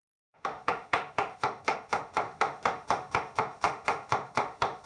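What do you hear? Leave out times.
Large kitchen knife rapidly chopping an onion on a plastic cutting board.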